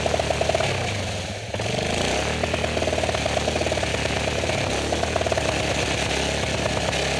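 Yamaha Grizzly 450 ATV engine pulling under throttle through deep mud with the differential lock engaged, its pitch rising and falling with the throttle. It eases off briefly about two seconds in, then picks up and pulls steadily again.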